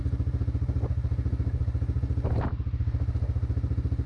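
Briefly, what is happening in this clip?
A vehicle engine running with a rapid, even pulsing beat.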